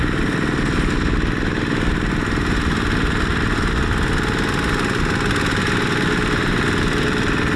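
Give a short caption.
Single-cylinder diesel engine of a Kubota ZT155 two-wheel walking tractor running steadily under load, hauling a laden trailer through mud, with a fast low chugging.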